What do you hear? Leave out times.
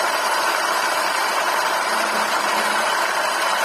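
Wood lathe running while a hand-held chisel cuts into a spinning wooden spindle: a steady motor hum with the hiss and scrape of the tool on the wood.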